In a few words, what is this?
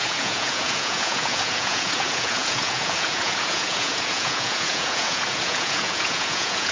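water stream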